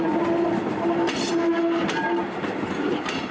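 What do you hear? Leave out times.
Vintage passenger coaches of a steam train rolling past, wheels clicking over the rail joints.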